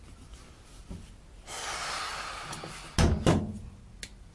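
A long breathy exhale lasting about a second and a half, then two sharp clunks a quarter second apart as the dead plunge router is handled in its table insert.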